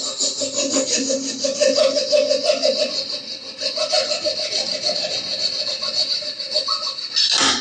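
A fine-toothed hand saw blade cutting through a small plastic gear clamped in a steel vise, in fast, even back-and-forth strokes, several a second. As the cut finishes there is one louder scrape, then a few short bursts of hiss.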